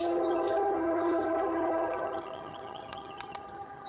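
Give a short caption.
Diesel freight locomotive's multi-chime air horn, the lead unit Union Pacific 5555 (a GE AC4400CW), sounding a chord in blasts.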